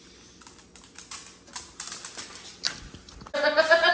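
Scattered light clicks and rustles of a handheld camera being picked up and moved around. A voice starts near the end.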